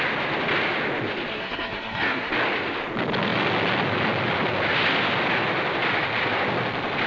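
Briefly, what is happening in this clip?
Heavy, continuous rifle and machine-gun fire, a dense crackle of shots, on an old film soundtrack with a thin, band-limited sound.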